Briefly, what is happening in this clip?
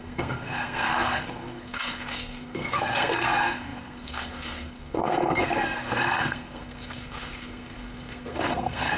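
Oiled fine vermicelli being scooped by hand from a glazed clay dish into the metal steamer basket of a couscoussier.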